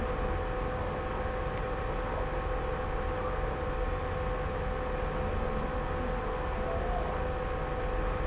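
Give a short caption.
Steady, unchanging hum and hiss with several held tones.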